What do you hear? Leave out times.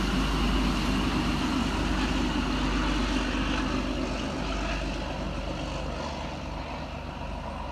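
Electric passenger train running past at close range.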